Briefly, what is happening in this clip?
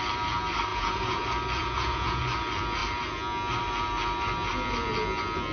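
Electric hair clipper running with a steady buzz as its blade cuts close along the side of the head, setting a straight line for a high skin fade.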